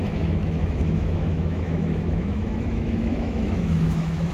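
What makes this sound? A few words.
sea waves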